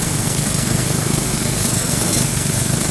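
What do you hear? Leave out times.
Racing kart's Briggs & Stratton single-cylinder four-stroke engine running at low to middle revs among other karts' engines.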